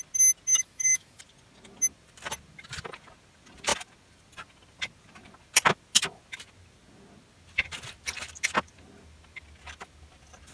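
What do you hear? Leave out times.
Handling noise from work inside an opened AV receiver: scattered clicks, clinks and rustles as wires, tools and small metal hardware are handled, with quieter gaps between.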